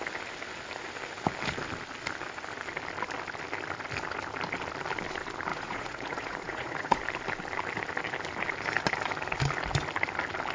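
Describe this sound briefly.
Minced pork with chilli flakes sizzling in sesame oil in a small pan, scraped and stirred with a wooden spatula in quick clicks.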